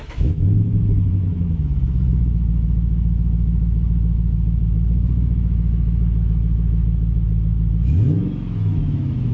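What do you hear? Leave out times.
Dodge Magnum's Hemi V8 heard at the tailpipes through its aftermarket exhaust.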